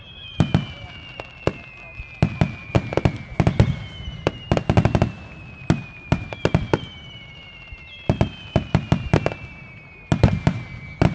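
Starmine fireworks display: clusters of sharp shell bursts in quick volleys, one cluster every second or two. Several long whistles slide slowly down in pitch above the bursts.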